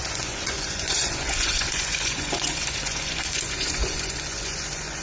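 Bondas made from idli batter deep-frying in hot oil in an iron kadai, the oil sizzling steadily, with a few light clicks as a perforated metal spoon turns and lifts them.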